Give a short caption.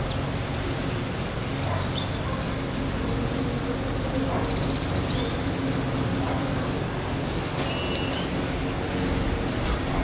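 Outdoor garden ambience: a steady high-pitched insect drone under a faint low hum, with occasional short bird chirps.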